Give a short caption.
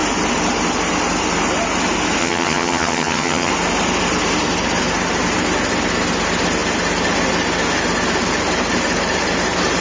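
A tractor-PTO-driven chaff cutter running steadily: the tractor engine, the belt drive and the spinning cutter make one loud, even machine noise.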